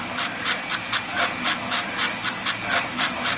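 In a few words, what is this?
rasping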